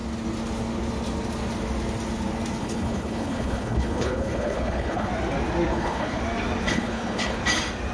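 Workshop machinery noise in a welding and machine shop: a steady hum, a motor winding up in pitch from about four seconds in, and a few sharp knocks near the end.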